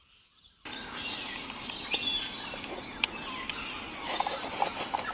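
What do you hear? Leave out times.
Outdoor bush ambience.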